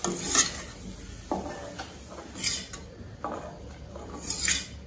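Perforated steel ladle scraping the bottom of a black kadai and clinking against a stainless steel bowl as a dry cauliflower stir-fry is scooped out: a handful of separate scrapes and taps.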